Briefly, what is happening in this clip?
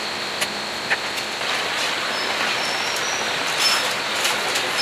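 Geared hand-cranked coil-winding machine whirring steadily as it is turned, winding enamelled copper wire onto a slotted coil former.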